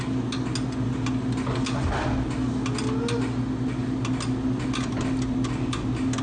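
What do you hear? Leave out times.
Onion gravy cooking in a skillet, with small irregular pops and ticks throughout over a steady low hum.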